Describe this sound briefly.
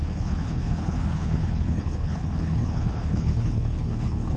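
ATV engine running steadily while riding, a continuous low rumble.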